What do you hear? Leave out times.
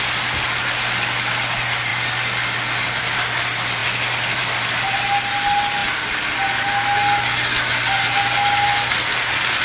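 Battery-powered Thomas & Friends Trackmaster toy train running on plastic track: a steady whirring, rattling motor noise with a constant low hum.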